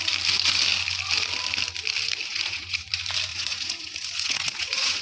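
Clear plastic sheet crinkling and rustling continuously as hands peel a flattened round of maize-flour dough off it, with many small crackles.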